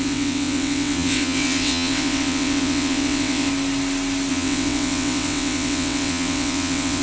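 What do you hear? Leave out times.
Valve groove grinding machine running steadily: a constant motor hum under a grinding hiss.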